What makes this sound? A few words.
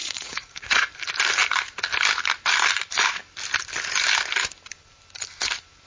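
plastic bag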